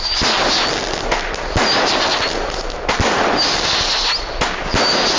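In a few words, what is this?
fireworks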